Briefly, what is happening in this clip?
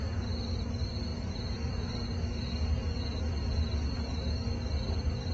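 Crickets chirping steadily in a continuous pulsing trill, over a constant low background rumble.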